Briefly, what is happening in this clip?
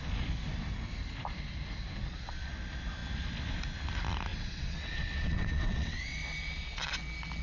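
Boat underway at sea: a steady low engine rumble mixed with wind and rushing water on the microphone.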